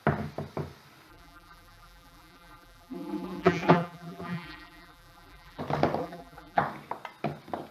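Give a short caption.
Metal clicks and knocks from a hinged, long-handled metal tartlet mould being opened and tapped on a wooden board, with the baked pastry cups dropping out onto the board. The knocks come in several short clusters with quiet gaps between them.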